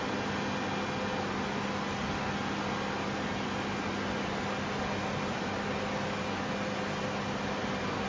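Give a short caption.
Steady droning hum of machinery in a hangar, with a constant low tone under an even hiss, unchanged throughout.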